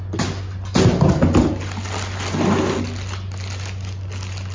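Clear plastic wrapping around a new turbocharger crinkling as it is handled and peeled open, with a few knocks about a second in, over a steady low hum.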